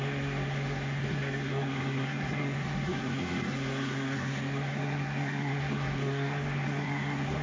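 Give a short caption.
2005 John Deere 110 tractor loader backhoe's 43 hp diesel engine running at a steady speed while the backhoe boom and bucket are worked.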